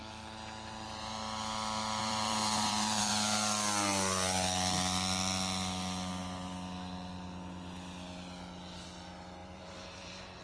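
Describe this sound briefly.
Radio-controlled Ju 87 Stuka model plane flying past.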